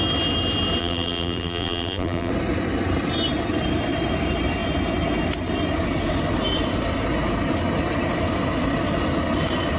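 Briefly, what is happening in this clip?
Steady street traffic noise, a low rumble of vehicles.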